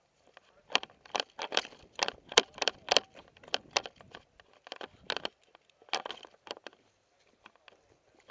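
Footsteps crunching on gravel and dry, debris-strewn ground, about three steps a second, dying away after about seven seconds.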